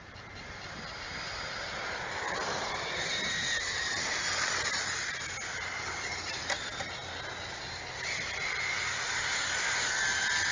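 Radio-controlled cars driving on brick paving. Their motors whine, rising and falling in pitch as they speed up and slow down, over a steady hiss of tyres and drivetrain.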